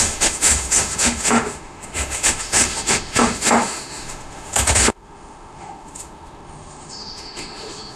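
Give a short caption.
Kitchen knife slicing through a raw white cabbage on a plastic cutting board: a run of crisp, irregular crunching snaps as the blade breaks through the tight leaves.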